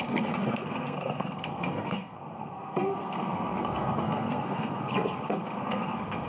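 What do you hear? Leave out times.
Hard plastic wheels of a child's ride-on toy motorbike rolling over coarse tarmac: a steady grinding rolling noise broken by scattered clicks and knocks, growing louder and softer as it moves.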